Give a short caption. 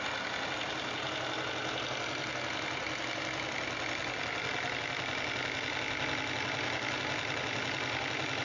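Small homemade twin-cylinder, double-acting brass steam engine running fast and steadily on live steam. Its pistons and crank make a rapid, even rattle.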